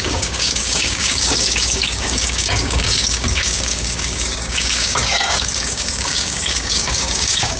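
Egg-battered chile relleno frying: a steady crackling sizzle, with a few short sharper clicks.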